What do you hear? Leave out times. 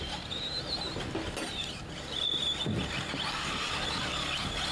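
Radio-controlled 1/10-scale 4WD buggies racing on dirt: a high-pitched whine of their motors and drivetrains rises and falls with their speed, with short clicks and knocks scattered through it.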